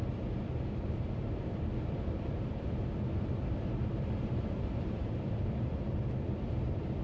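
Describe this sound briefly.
Steady low rumble of tyre and road noise inside a car's cabin while cruising at highway speed.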